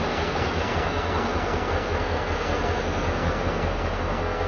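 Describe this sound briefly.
Class 664 diesel-electric locomotive engine running with a steady low throb as the locomotive moves slowly along the track.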